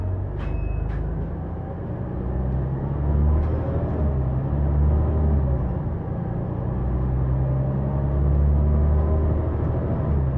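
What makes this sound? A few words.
bus engine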